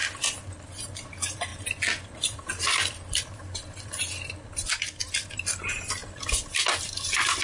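Handling noises: scattered light clicks and rustles as a glossy paper magazine and plush toys are moved about by hand.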